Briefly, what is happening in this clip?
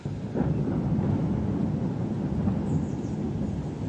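Thunder.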